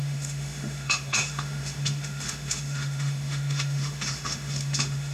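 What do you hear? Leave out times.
Small screwdriver backing out the heatsink screws on the back plate of an XFX graphics card: scattered light metallic clicks and scrapes, irregular and spread throughout, over a steady low hum.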